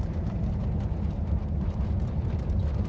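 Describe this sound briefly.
A steady, loud low rumble of wind buffeting the microphone, with road and engine noise from a vehicle moving along a road.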